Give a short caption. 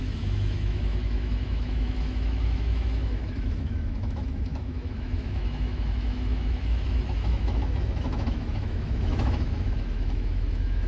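Scania OmniLink single-deck bus heard from inside the passenger saloon while under way: a steady low rumble from its diesel engine and running gear.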